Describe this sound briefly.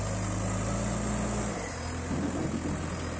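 Case backhoe loader's diesel engine running while it works the front loader bucket. Its speed drops and picks up again several times as the load comes on and off.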